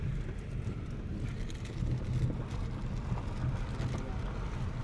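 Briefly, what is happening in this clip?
Steady low rumble of a Toyota sedan rolling along the road, heard inside the cabin: tyre and road noise with the car coasting in neutral.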